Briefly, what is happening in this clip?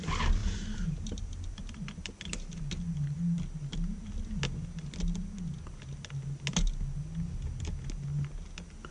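Irregular small clicks and taps of hands working wire strippers, a stripped copper wire and a duplex outlet while the hot wire's loop is fitted to a terminal screw, over a low background rumble.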